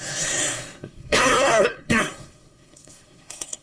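A woman coughing and clearing her throat: a breathy cough first, then a louder, voiced throat-clear about one and a half seconds in, and a short one just after.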